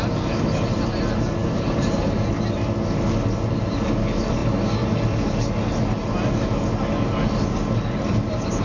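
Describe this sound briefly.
SeaBus passenger ferry's engines running steadily under way, a loud, even, low drone with several steady tones, heard from on board.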